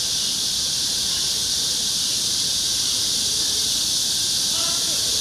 대한민국 서울특별시 서초구 양재2동 235-1 - Yangjae Citizens Forest, Summer, Cicada
Yangjae Citizens Forest, Summer, Cicada
양재 시민의 숲, 매미